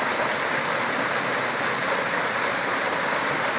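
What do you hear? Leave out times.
Man-made rock waterfall: water pouring over a short drop and splashing into a pool below, a steady, unchanging rush of falling water.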